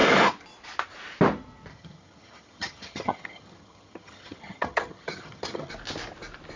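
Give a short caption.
Hammer taps on steel.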